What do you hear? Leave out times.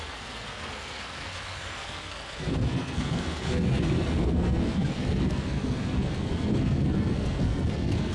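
Steady rain falling.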